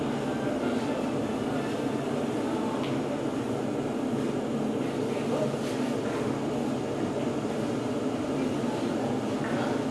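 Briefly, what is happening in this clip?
Loud, steady roar from a bakery's brick bread oven, with its flame burner and extractor hood running, and indistinct voices underneath.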